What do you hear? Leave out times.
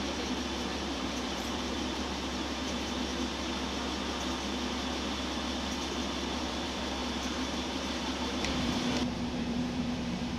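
Diesel railcar idling at a standstill, heard from inside the car as a steady engine hum with a constant low drone.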